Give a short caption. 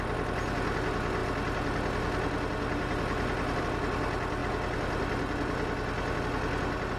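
Tractor engine running at a steady speed, heard close up while it pulls a field roller over the soil.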